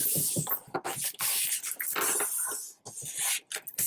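Hands pressing and rubbing patterned paper flat over a chipboard album cover: a series of short, dry paper rustles and rubs with brief gaps between them.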